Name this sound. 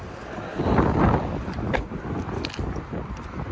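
wind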